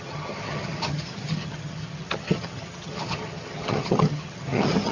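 Light knocks, bumps and scrapes of a canoe being boarded from a wooden dock, growing louder and more frequent about four seconds in.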